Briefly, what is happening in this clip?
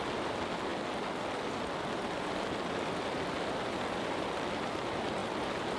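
Heavy downpour falling steadily on a camping tarp.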